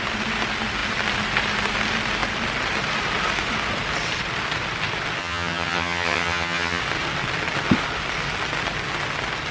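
Steady rain pattering on the polythene cover of a polytunnel. There is one brief knock about seven and a half seconds in.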